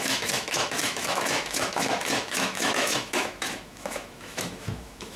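A deck of tarot cards being shuffled by hand: a quick run of crisp card clicks, about five a second, that slows and fades after about three and a half seconds as cards are drawn and laid onto the table.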